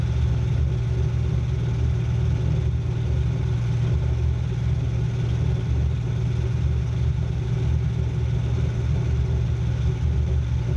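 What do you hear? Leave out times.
Light float plane's engine and propeller running steadily, heard from inside the cabin: an even, unchanging low drone.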